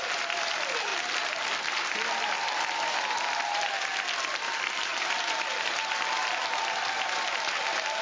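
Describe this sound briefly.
A theatre audience clapping steadily, with a few voices calling out and whooping over the applause.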